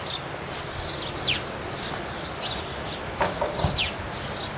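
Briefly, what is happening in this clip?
Small birds chirping and calling, many short high notes and quick downward-sweeping calls repeating throughout.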